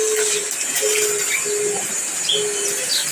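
A bird calling in the background: four short, level low notes of even pitch spread over about three seconds, with a few faint high chirps between them.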